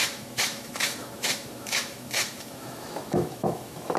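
Hand-turned spice mill grinding salt onto raw veal, a crunching rasp about two and a half times a second that stops about two and a half seconds in. A few knocks follow near the end.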